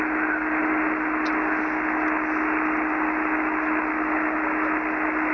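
Icom IC-7300 transceiver receiving SSB on the 40-metre band: a steady hiss of band noise from its speaker, cut off sharply above about 3 kHz by the receive filter, with a steady low tone under it and no voice coming through.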